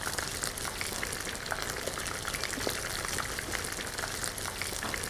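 Oil sizzling and crackling in a frying pan as breaded croquettes shallow-fry: a steady hiss full of small pops.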